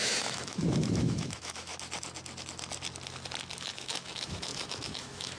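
Plastic packaging crinkling and crackling as it is handled and pulled off a metal part, with a dull thump about half a second in.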